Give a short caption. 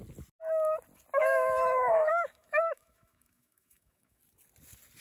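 Beagle hounds baying.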